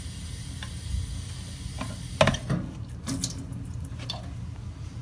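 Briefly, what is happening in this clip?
Tap water running onto a wet sharpening stone in a stainless-steel sink, with a few light clicks of the straight razor on the stone.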